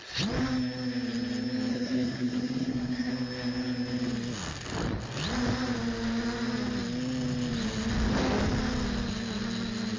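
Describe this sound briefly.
Quadcopter motors and propellers running with a steady high whine, heard from the camera mounted on the craft.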